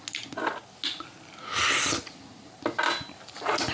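Small porcelain tea cups clinking lightly against each other and the bamboo tea tray as they are moved, several separate clicks, with a short breathy noise around the middle.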